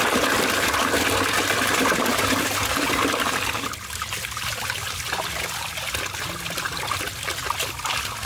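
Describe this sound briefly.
Water running from an open pipe into a metal basin of eggs, a steady splashing trickle.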